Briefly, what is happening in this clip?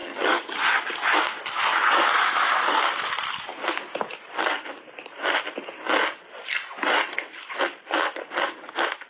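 Close-up crunching and chewing of mouthfuls of shaved ice coated in milk powder.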